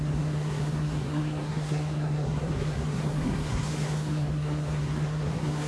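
Motorboat engine running steadily as the boat moves across the lake, a constant low drone, with water rushing along the hull and wind on the microphone.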